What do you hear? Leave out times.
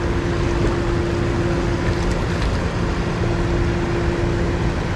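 Creek water rushing steadily over a shallow rocky riffle, with a steady low hum running under it throughout.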